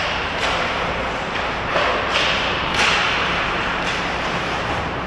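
Ice hockey play on an indoor rink: skate blades scraping the ice under a steady noisy wash, with several sharp knocks of sticks and puck, the loudest about two and three seconds in, ringing in the hall.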